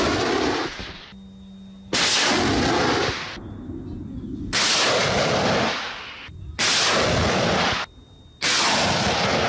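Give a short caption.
Rockets launching one after another from a towed multiple rocket launcher.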